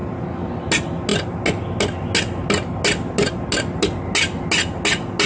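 A steel trowel slapping and skimming thin-set mortar onto a concrete block wall in quick, even strokes, a sharp slap about three times a second, with a pause of about a second near the start.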